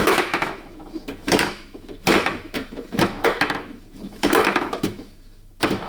tafelvoetbal in het jongerencentrum
tafelvoetbalspel
playing table soccer in the youth centre